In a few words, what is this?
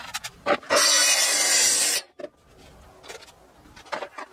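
circular saw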